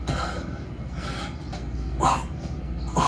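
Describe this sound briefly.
A man breathing hard during burpees.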